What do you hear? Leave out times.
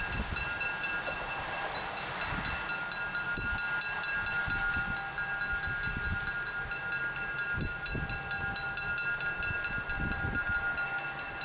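GMD FP-9 diesel locomotive's two-stroke V16 engine running at low throttle as the locomotive moves slowly, with a steady whine over the engine note and occasional low thumps.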